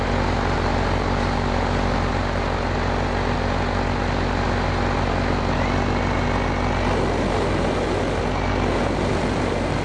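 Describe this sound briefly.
Paramotor engine and propeller running steadily in flight, a constant drone with small rises and falls in pitch now and then.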